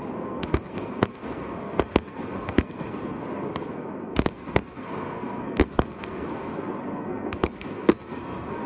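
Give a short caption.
Aerial fireworks shells bursting overhead.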